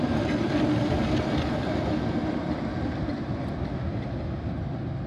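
Small narrow-gauge diesel locomotive running light past close by and pulling away along the track: a steady engine drone with a low hum, slowly getting quieter as it recedes.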